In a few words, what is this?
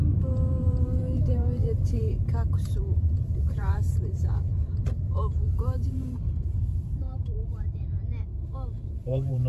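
car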